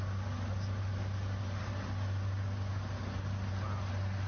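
An abra water taxi's engine running steadily underway, heard from on board as a loud, constant low hum over a noisy rush.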